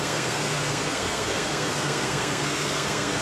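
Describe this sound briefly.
Steady droning hiss with a low, unchanging hum underneath: a tanker ship's machinery and ventilation running, heard on the open deck.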